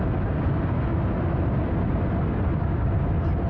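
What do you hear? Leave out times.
Loud, steady jet engine noise of a twin-engine airliner passing low overhead on its landing approach.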